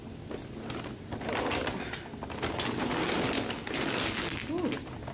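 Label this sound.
shopping bag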